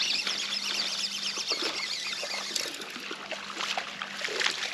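Water lapping and trickling against a bass boat's hull while a bass is fought on rod and line, over a steady low hum that drops out briefly about three seconds in.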